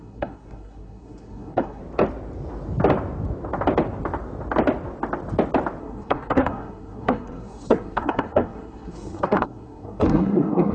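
Battle sounds: scattered gunshots, irregular single shots and short clusters, then a louder blast about nine and a half seconds in that rumbles on for over a second.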